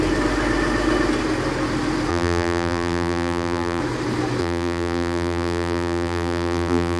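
Large TCM diesel forklift's engine running steadily at low revs as the truck creeps along. A single light knock about seven seconds in.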